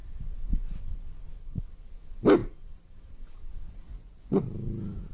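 Kaninchen dachshund giving three short barks, the middle one running on into a low grumbling growl. These are frustrated, demanding 'woo-woo, gau-gau' barks from a dog fed up with being kept at home.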